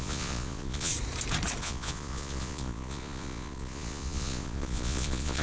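Boat's outboard motor idling with a steady low hum, while a wire crab trap is shaken out over a plastic basket, giving scattered light rattles and knocks as the crabs drop out.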